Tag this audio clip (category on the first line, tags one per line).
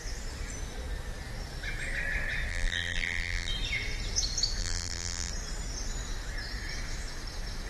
Soundscapes > Nature
alice-holt-forest
data-to-sound
field-recording
sound-installation
nature
Dendrophone
artistic-intervention
weather-data
soundscape
phenological-recording
raspberry-pi
natural-soundscape
modified-soundscape